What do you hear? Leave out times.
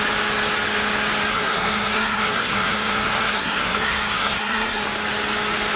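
MSG-laser hybrid welding by a robot: the arc hisses and crackles steadily over a constant hum.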